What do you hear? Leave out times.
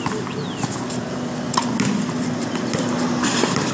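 Tennis ball impacts on an outdoor hard court: a few sharp pops of racket on ball and ball bouncing.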